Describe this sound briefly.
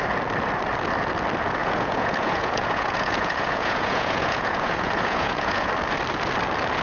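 Mountain bike rolling down a gravel forest road: steady tyre noise on the loose surface with small rattles and knocks from the bike, and wind rushing over the handlebar-mounted camera's microphone.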